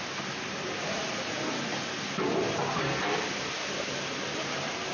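Steady hiss of an open restaurant kitchen. About halfway through come three sharp clatters, the first the loudest.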